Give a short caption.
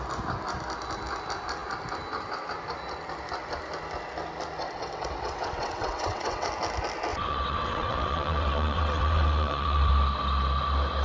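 Electric drive and tracks of a scale RC crawler loader, running with a fast rhythmic clatter as it drives over dirt.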